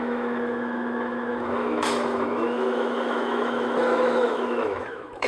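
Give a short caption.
Stand mixer with the whisk attachment running steadily on medium speed, whipping cream cheese frosting.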